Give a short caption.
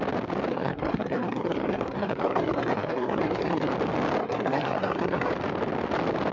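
Wind rush on the camera microphone and the running noise of a Honda ST1300 motorcycle at speed on a winding road.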